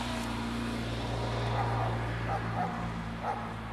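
Steady low hum of an approaching diesel multiple-unit train's engine, with a dog barking a few times in the background from about halfway through.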